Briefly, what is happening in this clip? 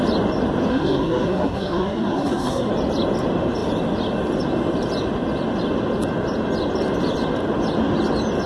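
Union Pacific freight train rolling past, a steady rumble of its cars on the rails, with frequent short high-pitched chirps over it.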